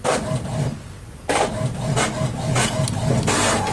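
Inkjet printer printing a page. There is a sharp click about a quarter second in, then from about a second and a half in the printer runs steadily with a regular, repeating stroke as the page is printed and fed through.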